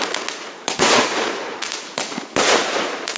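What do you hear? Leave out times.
A 200-shot, 30 mm (1.2-inch) compound fireworks cake, the Klasek Signature Range C2003SIG, firing continuously.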